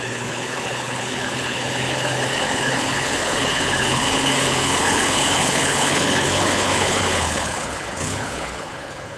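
Citroën 2CV van's air-cooled flat-twin engine running as the van drives slowly past and away. It grows loudest about five and a half to six and a half seconds in, then fades, with a short knock shortly after.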